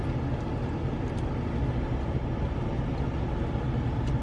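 Steady low rumble inside a car cabin with the engine running, with a few faint light clicks on top.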